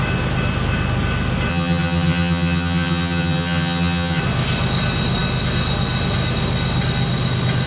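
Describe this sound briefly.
BNSF loaded coal train led by GE ES44AC diesel locomotives approaching, the engines rumbling steadily.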